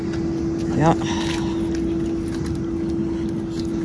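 A steady one-note mechanical hum, like a small motor or pump running, over a low background rumble.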